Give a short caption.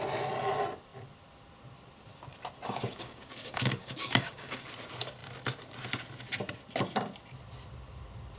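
Metal hand tools handled on a table: sharp clicks and taps.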